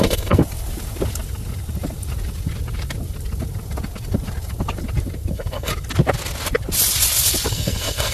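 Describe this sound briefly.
Cast iron frying pan being handled and wiped out with a paper towel.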